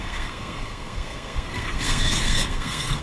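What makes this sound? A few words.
fishing reel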